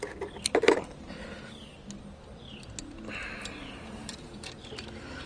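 A few sharp metallic clicks about a second in as small locking bolts are handled and fitted at the hub of a bronze folding propeller, with birds chirping in the background.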